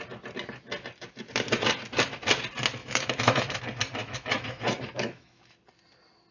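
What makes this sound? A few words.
knife cutting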